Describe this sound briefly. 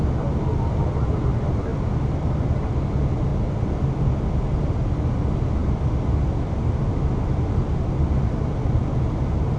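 Steady cockpit noise of an Airbus A320 on final approach: an even rushing sound, heaviest in the low range, with no changes.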